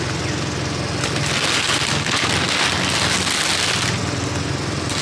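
Plastic showbags and snack packets rustling and crinkling as hands rummage through them, in several bursts through the middle.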